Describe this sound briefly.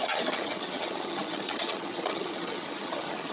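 Light clicks and taps of a Romex cable connector being handled and pushed into a knockout in the bottom of a steel breaker panel. They come in an irregular series.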